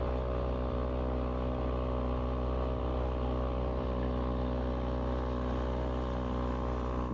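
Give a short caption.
A motor engine running at a steady speed.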